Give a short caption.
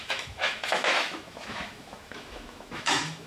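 Siberian kittens playing on a wooden floor: irregular scrabbles, skids and knocks of paws and claws on the boards and against a plastic toy, some sharp and some soft, in quick scattered flurries.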